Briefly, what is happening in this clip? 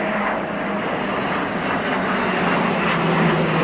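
Jet engines of a formation flyover, MiG-29K fighters with a Boeing P-8I Poseidon: loud, steady rushing jet noise that starts abruptly and grows slowly louder, with a low hum underneath that drops slightly in pitch.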